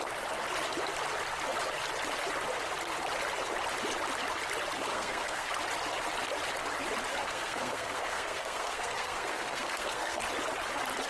winter river night
recorded in stereo on a Zoom 5, December 2021, at night after the nearby highway was quiet, the Tsolum River, north of Courtenay BC 06:22
flow, flowing, river, water